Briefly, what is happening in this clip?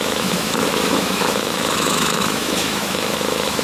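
Orange tabby cat purring steadily, the purr swelling and easing in a regular rhythm with each breath in and out.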